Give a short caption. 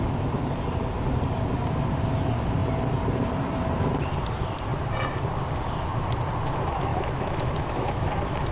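A small wood fire of newspaper and kindling sticks catching in a rocket stove's firebox.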